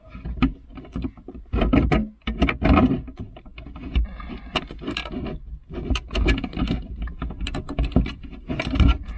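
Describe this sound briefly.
Rearview mirror being pushed and wiggled onto its windshield mount, a 3D-printed plastic adapter sliding against the mount's metal part: irregular plastic clicks, knocks and rattles.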